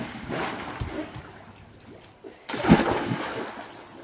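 Swimming-pool water splashing and churning just after someone jumps in, then a second, louder splash about three seconds in that dies away.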